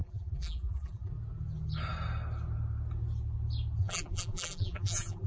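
Steady low hum of a vehicle's engine idling, heard from inside the cabin, with a short soft hiss about two seconds in and a few faint clicks.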